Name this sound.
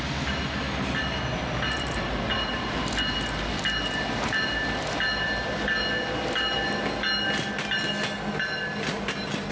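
diesel locomotive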